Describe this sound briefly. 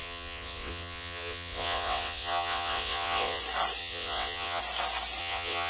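Sliced onions sizzling in hot oil in a pan, with a spatula stirring and scraping through them now and then. A steady low hum runs underneath.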